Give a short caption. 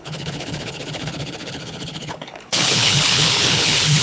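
An angle grinder with a sanding disc running steadily as it sands down pine boards.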